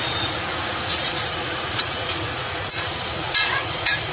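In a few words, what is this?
griddle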